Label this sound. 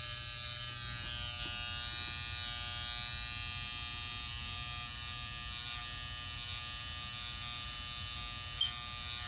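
hair clippers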